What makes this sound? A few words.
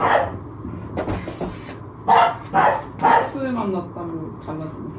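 puppy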